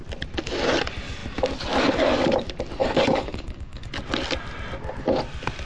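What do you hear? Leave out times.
A cardboard shipping box being cut open and unpacked by hand: irregular scraping, tearing and rustling of cardboard, with short knocks as the boxes and packed canopy are handled on a plastic folding table.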